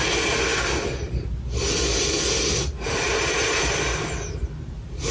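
A woman's faint, slow, deep breathing: deliberate in- and out-breaths of about a second each, with short pauses between.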